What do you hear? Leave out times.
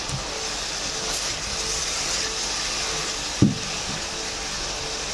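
Beef and sliced onions sizzling in a frying pan, a steady frying hiss, with four short knocks of the stirring utensil against the pan.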